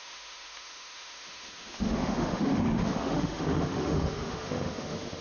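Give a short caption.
Steady rain with two rolls of thunder.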